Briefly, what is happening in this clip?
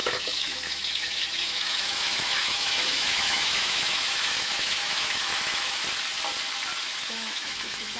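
Marinated beef chunks sizzling in hot vegetable oil in a metal wok.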